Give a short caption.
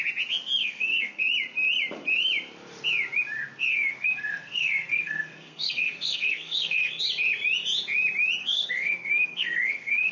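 Chinese hwamei (Garrulax canorus) singing.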